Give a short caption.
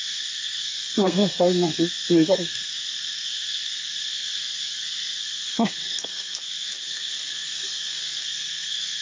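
Steady high-pitched drone of insects.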